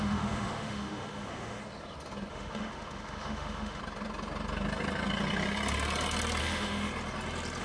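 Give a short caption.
Zetor 50 Super tractor's diesel engine running steadily as the tractor pulls away.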